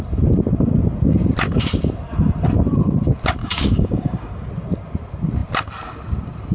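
Baseball bat hitting pitched balls in batting practice: sharp cracks about two seconds apart, the first two each followed closely by a second crack. A low, uneven rumble runs under the first half.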